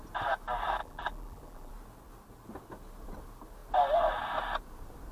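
Radio scanner sounding in short, clipped transmissions with a narrow tinny sound: three quick bursts in the first second and a half and a longer one about four seconds in, over a low steady rumble.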